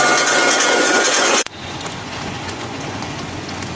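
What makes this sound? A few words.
train horn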